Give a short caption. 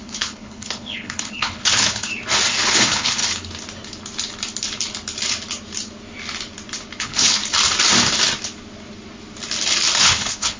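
Clear plastic bags of model-kit runners crinkling as they are lifted out of a cardboard box and handled. The crinkling comes in repeated bursts with short pauses, with an occasional sharp click.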